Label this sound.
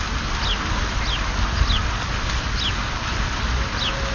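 bird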